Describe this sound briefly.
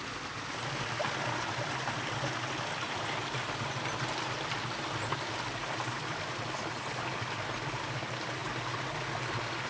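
Small forest stream babbling and trickling steadily.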